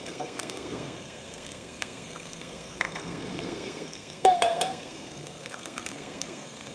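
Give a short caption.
Eggs knocked on the rim of a stainless steel bowl and cracked open.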